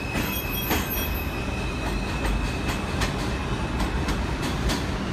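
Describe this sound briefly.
R142-series subway train pulling out of the station and running away along the elevated track.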